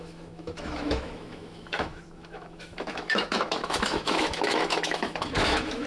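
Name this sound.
utensils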